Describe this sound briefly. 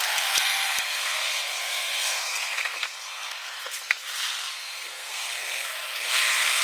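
Norwood LumberPro HD36 portable bandsaw mill running, its engine driving the band blade through an elm log. The engine note drops back several times and revs up again each time.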